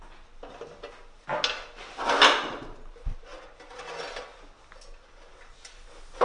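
A large tile being slid across and set down on a manual rail tile cutter. There is a loud scraping slide about one to two seconds in, a low knock just after it, and a sharp clack near the end.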